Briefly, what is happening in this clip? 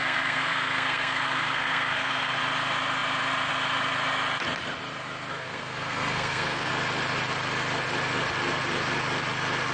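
Gasless flux-core MIG welding arc crackling steadily over a gasoline generator engine running under the welder's load.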